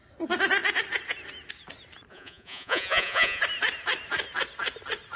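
Someone laughing hard in fast, high-pitched runs of "ha-ha-ha", in two long bouts, the first starting under half a second in and the second about two and a half seconds in.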